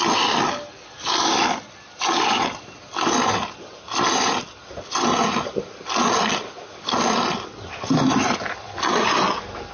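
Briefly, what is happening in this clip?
A buffalo being hand-milked.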